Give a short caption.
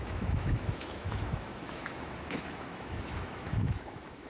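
Footsteps on a gravel track while walking, with wind buffeting the microphone in uneven low gusts.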